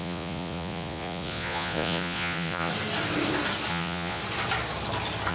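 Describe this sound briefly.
Water poured from a plastic jug into a steel bowl, a steady splashing pour.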